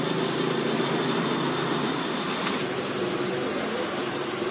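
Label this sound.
engine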